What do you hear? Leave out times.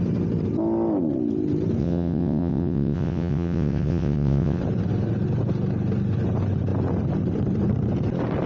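Motorcycle engine running under way as the bike rides along.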